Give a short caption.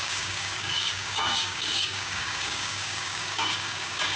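Pucuk miding fern shoots frying in hot oil in a metal wok: a steady sizzle throughout.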